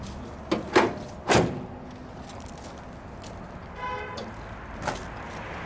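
Steel hood of a 1970 Plymouth 'Cuda being shut: three sharp metal thumps about half a second in, the last and loudest ringing briefly. A short squeak and a small click follow as the hood is pressed down and its pins fastened.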